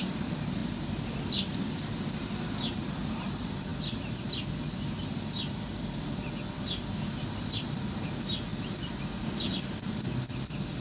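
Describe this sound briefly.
Male fighting cricket chirping.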